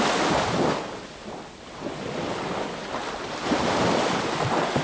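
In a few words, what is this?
waves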